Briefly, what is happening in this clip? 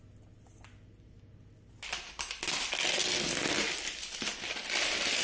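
A faint low hum.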